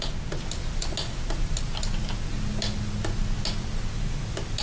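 Light, irregular clicks of a computer mouse and keyboard, a few a second, over a low steady hum.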